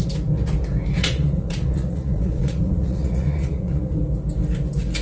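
Plastic wrapping crinkling and tearing as a new box of jumbo playing cards is unwrapped: a handful of sharp crackles, a cluster near the start and another near the end, over a steady low hum.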